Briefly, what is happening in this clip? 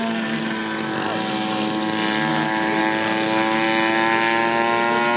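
Engine and propeller of a Mamba 120 radio-controlled biplane with a GP-123 engine, flying overhead.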